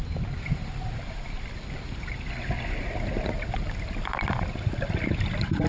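Muffled underwater rumble of water moving past a camera housing as a freediver swims up toward the surface. About four and a half seconds in there is a sharp knock, then short bubbling, splashing sounds near the end as the camera comes just below the waterline.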